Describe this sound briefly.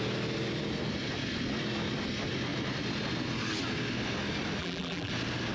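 2012 Yamaha YZF-R1's crossplane inline-four engine being ridden hard, revving up and dropping back again and again as the rider works through the gears.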